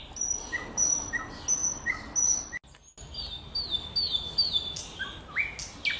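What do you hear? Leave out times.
Common nightingale singing: varied phrases of fast repeated notes, trills and whistles, separated by short pauses. Two phrases end in a long buzzing note that swells in loudness.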